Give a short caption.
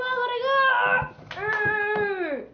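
A quiet stretch of handling clicks over a low hum.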